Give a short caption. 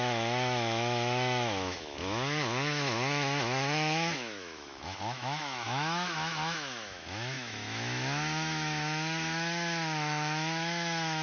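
Small 3800-model two-stroke chainsaw running at high revs while cutting through a log.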